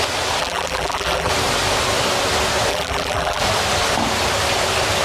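Steady rush of water running from many small pipe outlets into shallow hatchery egg trays.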